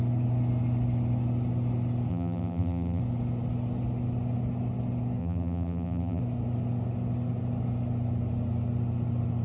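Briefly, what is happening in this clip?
Komatsu PC600LC-8 excavator's diesel engine running with a steady low hum while the machine works its boom and bucket.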